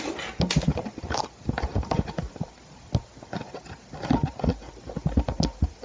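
Irregular soft clicks, taps and rustles of a phone being handled close to its microphone.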